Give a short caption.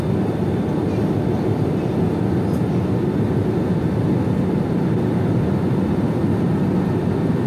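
Airliner cabin noise in flight.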